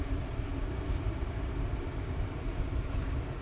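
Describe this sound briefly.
Steady low rumble with a constant hum, and a few faint light knocks as pillows are moved about on the bed.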